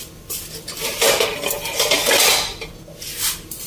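Metal kitchen utensils being handled: several short clinks and scrapes, the loudest about two seconds in.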